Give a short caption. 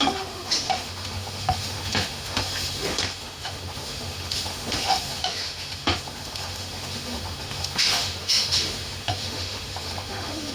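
Chicken wings sizzling in a honey-butter glaze in a pan as a spatula stirs and turns them through sesame seeds, with frequent irregular clicks and scrapes of the spatula against the pan. A steady low hum runs underneath.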